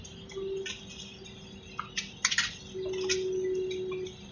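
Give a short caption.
Airliner cabin sound: a low steady hum.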